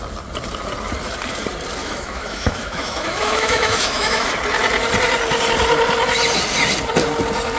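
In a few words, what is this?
RC car motor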